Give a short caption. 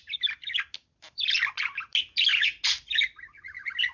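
Budgerigar warbling.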